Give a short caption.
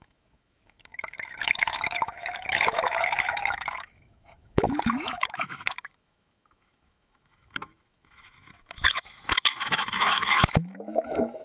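Water rushing and gurgling past an underwater camera housing as it is towed on a fishing line, heard from inside the housing. It comes in three loud bursts with near-silent gaps between them, and has a few sharp knocks.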